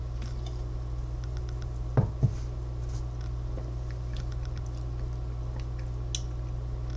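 Steady low hum with faint, scattered clicks, and two soft knocks close together about two seconds in.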